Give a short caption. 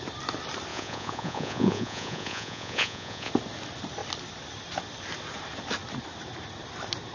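Outdoor ambience.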